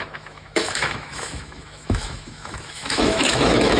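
A paper-wrapped laptop handled against its cardboard box: a few light knocks and short rustles, then louder paper rustling about three seconds in as the wrap is pulled off.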